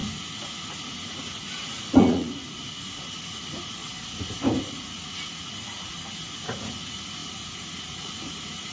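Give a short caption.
Pieces of scrap wood knocking and clattering as they are tossed and stacked into a pickup truck's cargo bed.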